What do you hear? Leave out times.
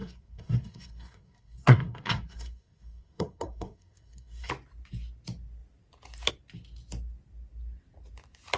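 Tarot cards handled on a tabletop: the deck split into piles and cards laid down one at a time, giving irregular taps and slaps of card on table.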